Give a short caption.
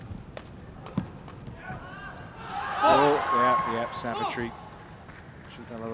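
A badminton rally.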